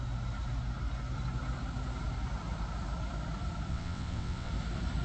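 Diesel engine of a heavy tanker truck pulling two trailers, running steadily at low speed as it works through a roundabout, with a low engine note and road noise.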